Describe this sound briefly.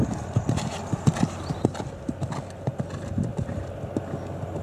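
Horse landing from a jump and cantering on a sand arena.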